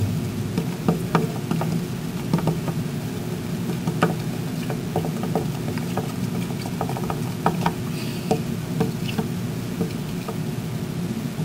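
Marker writing on a glass lightboard: faint, irregular little taps and scratches of the tip against the glass, over a steady low room hum.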